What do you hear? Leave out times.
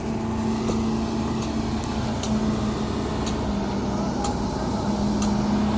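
Self-loading concrete mixer running close by.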